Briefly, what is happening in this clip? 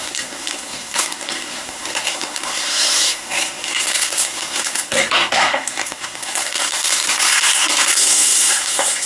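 Foam packing wrap crinkling and tearing as it is cut and pulled apart with scissors: irregular crackles.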